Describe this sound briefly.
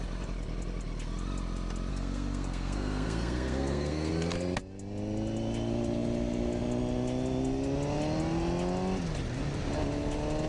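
Motorcycle engine accelerating hard under load with a passenger aboard, revs climbing.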